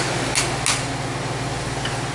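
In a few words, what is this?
plastic toy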